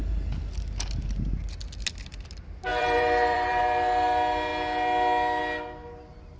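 A train horn sounds one steady blast of about three seconds at an unchanging pitch, starting about two and a half seconds in. Before it there is a low rumble with a few sharp clicks.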